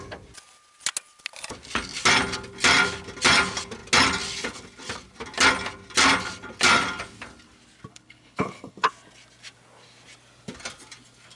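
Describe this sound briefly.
Metal tool clanking and scraping against a rusted exhaust tailpipe as it is levered back to work the stuck pipe off the muffler.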